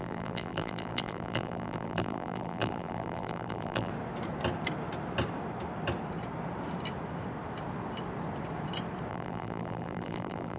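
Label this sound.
transfer handle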